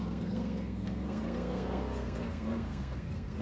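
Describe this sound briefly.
Off-road vehicle engine revving in the mud.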